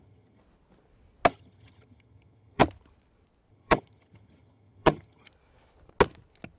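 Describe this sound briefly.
A hatchet chopping into a dry, weathered log.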